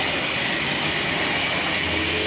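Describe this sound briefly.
Märklin H0 model trains running under analog control: a steady small-motor hum and wheel-on-track rumble whose pitch shifts as the locomotives change speed.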